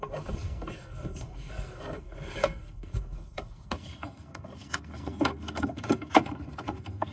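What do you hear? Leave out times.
Scattered metallic clicks, taps and knocks of hand tools and parts as the original shift rod coupling is worked back into a classic VW Beetle's floor tunnel.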